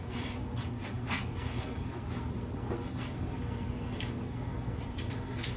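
Steady low hum of the room with scattered light clicks and taps of hand tools and the wheel being handled, several of them close together near the end.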